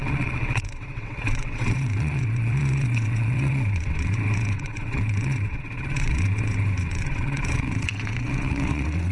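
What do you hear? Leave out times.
Dirt bike engine running close by.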